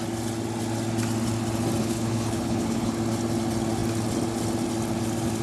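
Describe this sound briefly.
GE window air conditioner running, heard from its outdoor side.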